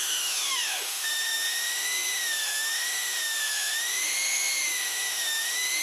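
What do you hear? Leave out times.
Homemade waterjet-powered chainsaw: a 60,000 PSI water jet spins the chain's drive shaft with a high whine over the steady hiss of the jet.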